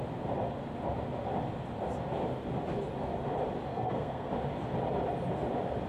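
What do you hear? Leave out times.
Shiokaze limited express train running at speed, heard from inside the carriage.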